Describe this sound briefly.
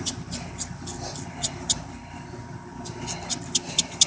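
A handheld shaker shaken over a slug, rattling in sharp, high clicks.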